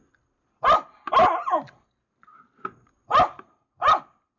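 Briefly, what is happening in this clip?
A dog barking loudly, about seven sharp barks in irregular groups of one to three.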